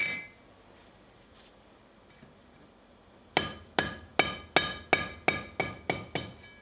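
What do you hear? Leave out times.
Hand hammer striking red-hot steel on a steel anvil's horn, rounding the ring of a bottle opener.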